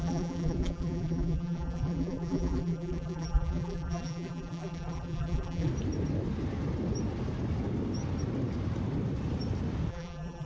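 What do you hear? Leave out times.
City traffic noise: a steady low rumble of cars and trucks on the street.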